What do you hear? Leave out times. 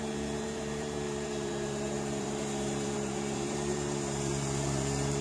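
Remote-control tracked lawn mower running.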